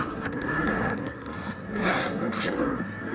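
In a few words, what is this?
dirt bike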